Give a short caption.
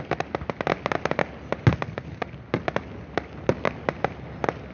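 Fireworks display.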